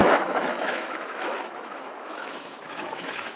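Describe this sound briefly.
Vintage Vespa VBB scooter's two-stroke single-cylinder engine pulling away and accelerating through the gears, its pitch rising and falling with each gear.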